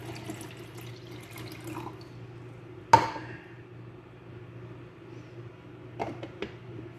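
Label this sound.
pouring water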